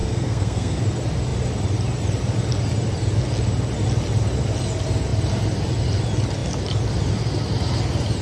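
Steady outdoor background noise with no distinct events: a constant, even hiss with a faint high tone and a low rumble underneath.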